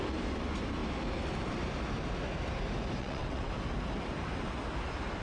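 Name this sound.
jet engine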